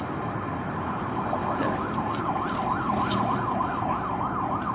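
Emergency vehicle siren sounding in a fast yelp, its pitch swinging up and down about three times a second; it comes in about one and a half seconds in over a steady hum of street traffic.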